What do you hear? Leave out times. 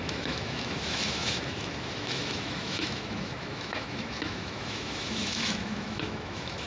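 Tortoise shells knocking together: about nine sharp, hard clicks at irregular intervals as one tortoise pushes against the back of the other's shell.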